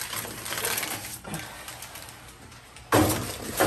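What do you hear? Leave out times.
Foil-covered baking pan drawn out on the oven rack with rustling and scraping.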